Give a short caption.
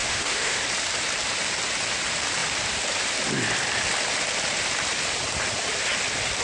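Sleet and small hail falling steadily, a continuous hissing patter of pellets on a car's body and the ground, with faint scattered ticks.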